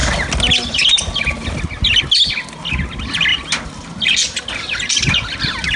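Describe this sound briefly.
A flock of budgerigars chirping and chattering.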